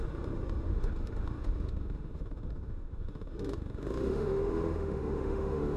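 Small pit bike engine running under the rider. About three and a half seconds in, the throttle is opened and the revs climb and fall a couple of times, as in a wheelie attempt.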